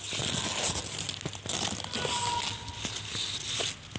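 Leaves and small branches rustling and crackling against the microphone as it is pushed through a leafy bush, with many sharp twig snaps; it dies down near the end.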